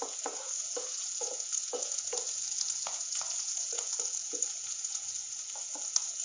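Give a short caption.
Sliced onions sizzling in hot mustard oil in a nonstick kadhai. A wooden spatula stirs them with frequent short scraping strokes against the pan.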